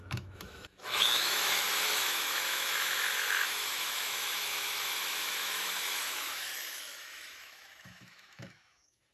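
Corded jigsaw starts about a second in and cuts steadily through the last uncut bit of a notch in a softwood board, then the motor winds down over the last few seconds. A couple of light knocks follow near the end.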